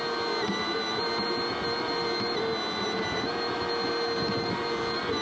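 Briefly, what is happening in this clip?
Cat 304E mini excavator's diesel engine running steadily under working load, with a steady whine over it, heard from the cab while the bucket spreads and smooths dirt.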